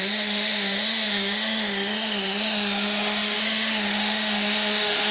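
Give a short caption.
Cummins inline-six diesel in a Dodge Ram pickup pulling a sled at full throttle, held at high revs with a high whistle over the engine note.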